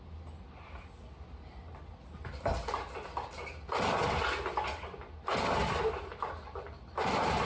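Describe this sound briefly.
Recoil starter of a Stihl cutoff saw being pulled again and again, about ten rasping pulls in two runs with a short pause between, the two-stroke engine not catching between them.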